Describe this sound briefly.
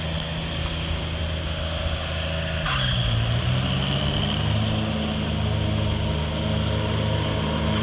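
Minivan engine running while towing a boat trailer in reverse.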